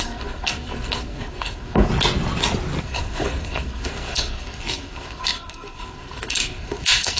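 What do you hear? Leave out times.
Close-up eating of cooked shellfish: soft chewing with irregular clicks and crackles of shell being handled and peeled.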